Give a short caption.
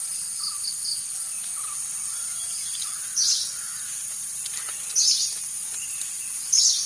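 Tropical forest ambience: a steady high-pitched insect drone with small chirps repeating in short runs.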